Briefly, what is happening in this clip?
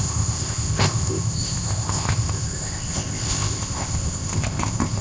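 Steady high-pitched drone of insects in the vegetation over a low rumble.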